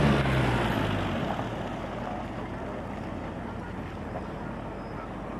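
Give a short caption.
A motor vehicle passing by.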